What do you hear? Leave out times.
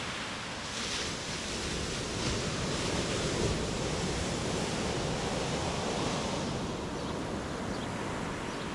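Ocean surf breaking and washing up a sand beach in a steady rush, with wind rumbling on the microphone.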